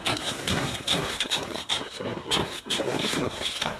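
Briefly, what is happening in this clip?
A small hand shovel scraping and packing frozen snow in quick, irregular strokes, burying a wooden deadman pole as a tent anchor.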